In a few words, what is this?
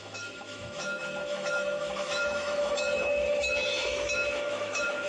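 model train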